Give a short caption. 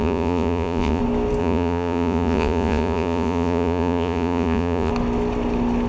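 Ruud Achiever RP14 heat pump outdoor unit in its defrost cycle: a steady hum and hiss from the running unit, with scattered sharp ticks over it.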